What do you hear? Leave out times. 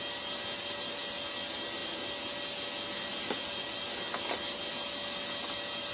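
Steady hiss and hum of the camera's own recording noise.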